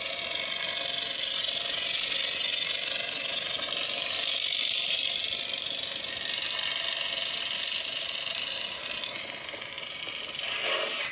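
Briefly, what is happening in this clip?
Lightsaber sound board playing an unstable Kylo Ren–style blade sound.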